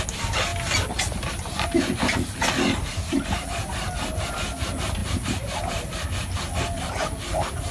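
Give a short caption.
Scratchy, irregular rubbing of a bamboo stick against a sow's bristly hide.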